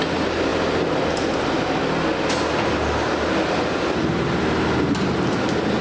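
Atlas excavator's diesel engine running steadily at working load, with two sharp knocks about halfway and near the end.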